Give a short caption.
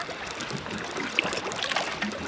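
Choppy water lapping and splashing against a small boat's hull, with scattered light clicks and knocks.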